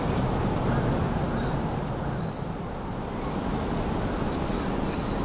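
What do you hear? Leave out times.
Small birds chirping in short, high calls throughout, over a steady outdoor background hiss.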